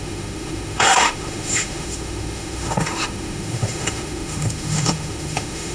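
Wire whisk stirring ground toasted hazelnuts into thick chocolate brownie batter, with soft scraping and light ticks against the bowl. A short, sharp clatter comes about a second in.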